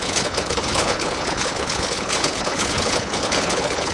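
Cab noise of a moving camping-car: steady engine and tyre noise with a dense, fast rattle of loose fittings.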